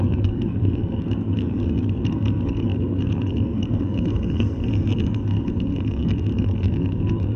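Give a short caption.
Steady rumble of wind and rolling noise picked up by a camera mounted on a moving bicycle, even and unbroken throughout.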